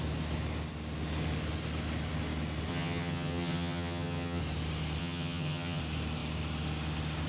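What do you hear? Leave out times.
Piper PA-28-161's four-cylinder Lycoming O-320 engine and propeller running steadily in flight, heard inside the cabin.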